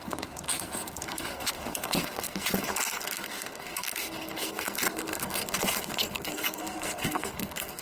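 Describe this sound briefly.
Scattered light metal clicks, clinks and scrapes as a solar panel is set onto aluminium roof rails and its clamps and mounting hardware are handled.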